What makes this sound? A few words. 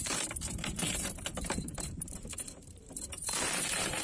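chain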